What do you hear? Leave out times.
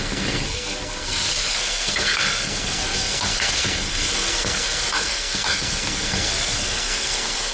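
Chicken sizzling in a hot wok, stirred and tossed with a metal wok spatula and ladle.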